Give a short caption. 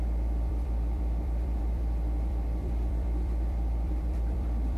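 A steady low hum with an even hiss of background noise, unchanging throughout and with no distinct events.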